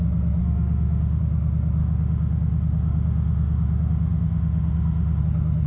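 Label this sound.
vehicle engine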